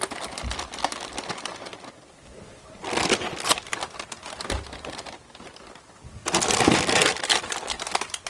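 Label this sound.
plastic packaging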